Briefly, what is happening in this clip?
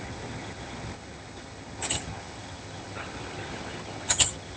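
Computer mouse clicking.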